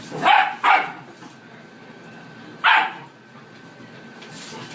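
A puppy barking four times in short barks: two in quick succession near the start, one about three seconds in, and one near the end.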